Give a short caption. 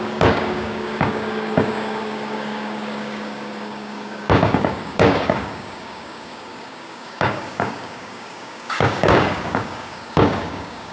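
Aerial firework shells bursting overhead.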